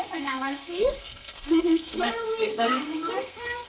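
Bánh xèo batter frying in a pan on a gas stove, a steady sizzle, with voices talking over it.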